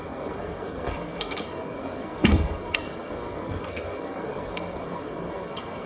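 A baby handling toys on a bed: one dull thump a little under two and a half seconds in, then a lighter knock, with scattered faint clicks and taps of toys, over a steady background hiss.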